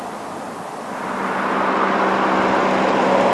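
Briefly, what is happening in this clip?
Train running, heard from inside the carriage.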